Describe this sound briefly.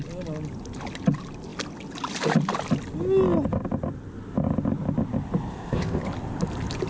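Irregular knocks, rattles and handling noises in a Hobie kayak on the water, with a muffled voice at times.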